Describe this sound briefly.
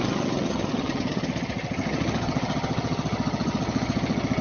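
1964 John Deere 110 garden tractor's 8 hp single-cylinder Kohler engine running steadily.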